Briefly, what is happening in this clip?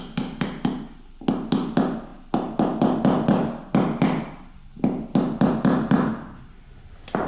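Hammer striking to drive a new grease seal into a front wheel hub with metallic taps.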